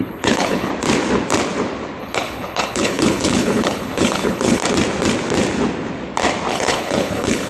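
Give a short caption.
Fireworks going off in an irregular barrage of sharp bangs and crackles, many coming in quick clusters.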